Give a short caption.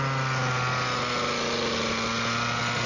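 Pole hedge trimmer running as it cuts through a shrub.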